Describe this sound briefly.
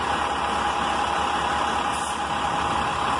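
International truck engine idling with its belt-driven A/C compressor running.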